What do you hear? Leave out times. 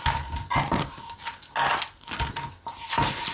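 Paratha dough being kneaded by hand in a stainless steel bowl: irregular thuds and knocks of hands and dough against the bowl, with the bangles on the wrists clinking against the steel.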